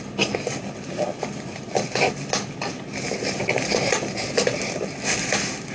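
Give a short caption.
Crinkling and rustling of bubble wrap and cardboard packaging as a wrapped book is handled and lifted out of a box: a run of light, irregular clicks and crackles.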